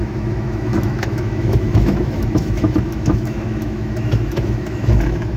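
Car engine and road noise heard from inside the cabin as the car creeps along at low speed, with scattered light clicks and a single thump about four and a half seconds in.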